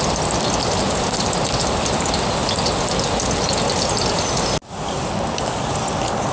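Sausages and bacon sizzling in fat on a griddle pan, a steady hiss with many small crackles. After a brief break about five seconds in, bread sizzles as it fries in the bacon grease.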